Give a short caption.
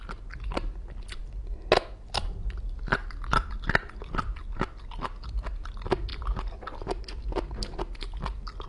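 Jellyfish being bitten and chewed close to the microphone: a steady run of crisp little crunches and crackles.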